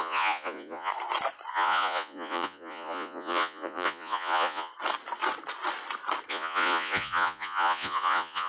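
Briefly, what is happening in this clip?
Close-miked biting and chewing of a block of reshaped ice coated in matcha powder: a dense, continuous run of sharp crunches and crackles as the ice breaks between the teeth.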